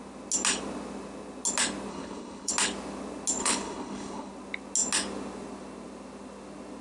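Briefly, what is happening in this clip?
Clicking of a computer pointing-device button, about fourteen sharp clicks at irregular intervals, each a quick double tick of press and release. A faint steady hum lies beneath.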